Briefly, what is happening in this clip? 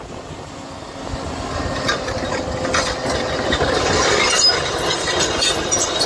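Komatsu PC210LC-11 tracked excavator running.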